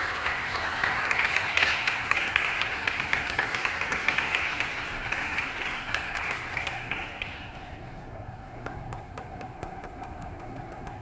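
Applause in the hall for about eight seconds, dying away. Then a table tennis ball is bounced on the table in a quick run of evenly spaced taps before a serve, over a faint steady tone.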